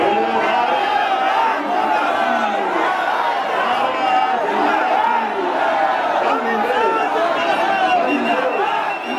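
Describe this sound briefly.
Large street crowd shouting and chanting slogans, many voices overlapping, loud and continuous.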